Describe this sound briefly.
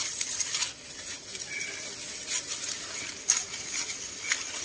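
Rustling of dry rice stalks and surrounding grass as rice panicles are picked by hand and gathered into a bundle. It comes in irregular bursts with scattered sharp clicks.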